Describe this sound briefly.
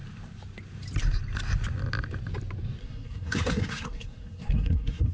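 Knocks, bumps and rustling of handling in a fishing boat as a freshly landed bass is dealt with.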